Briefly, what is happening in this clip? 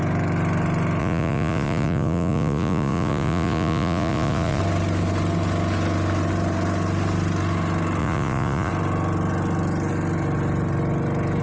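Engine of a small wooden motorboat running steadily at an unchanging pitch.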